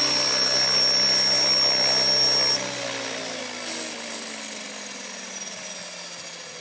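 Align T-Rex 600 radio-controlled helicopter on the ground, running with a steady whine, then its power cuts off suddenly about three seconds in and the rotor spins down, the pitch falling and the sound fading away.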